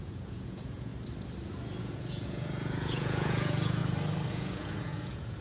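A low rumble, as of a vehicle driving past, swells to its loudest about three and a half seconds in and then fades, with a few faint ticks near the peak.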